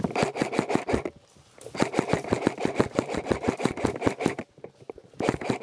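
Airsoft rifle firing on full auto in three long bursts of rapid, evenly spaced shots, with short pauses about a second in and near four and a half seconds in.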